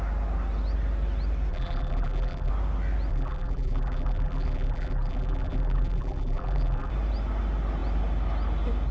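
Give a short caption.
WAP-4 electric locomotive and its coaches approaching slowly, a steady rumble of wheels on the rails and the hum of the locomotive's motors, as the train comes in to halt.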